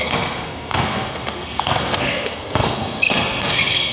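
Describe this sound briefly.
A basketball bouncing on a hard indoor gym court as players dribble, sharp repeated thuds throughout, over players' voices calling out.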